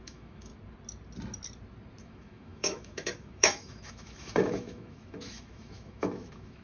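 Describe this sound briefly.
Metal mounting plates, cutters and bagged hardware being handled on a tabletop: light clicks.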